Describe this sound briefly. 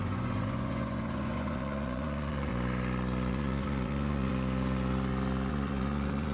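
New Holland 3630 tractor's diesel engine running under way on the road.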